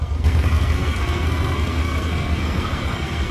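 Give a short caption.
Husqvarna Norden 901's parallel-twin engine running at low revs as the motorcycle rolls slowly along a dirt track.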